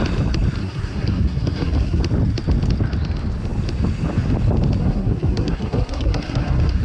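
Wind buffeting the microphone of a camera on a moving mountain bike, over a steady rumble of tyres on a dirt trail, with scattered clicks and rattles from the bike on rough ground.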